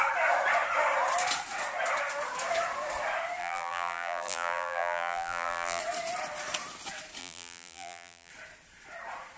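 Pack of hunting dogs baying, many voices overlapping, at a paca holed up in its burrow; the baying thins out and fades over the last couple of seconds.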